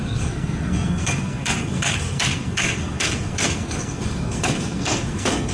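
A run of about ten sharp knocks, two or three a second, like hammer taps, starting about a second in with a short break near the middle, over a steady low rumble.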